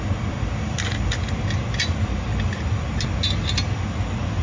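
Scattered light clicks and taps of a hard drive and a metal bar being handled and set in place on a wooden board, over a low steady hum.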